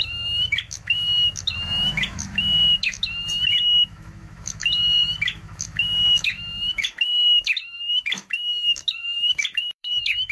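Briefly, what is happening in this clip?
Ashy tailorbird (prenjak merah) singing.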